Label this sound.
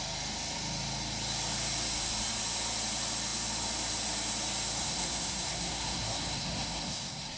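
rushing noise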